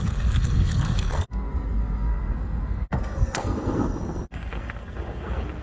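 Water running and splashing, as when food is rinsed under a tap, in short takes broken by abrupt cuts every second or two.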